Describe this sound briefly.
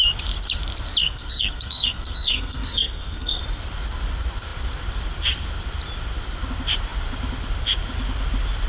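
Male bluethroat singing.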